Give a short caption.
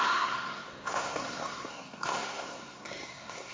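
Badminton rally.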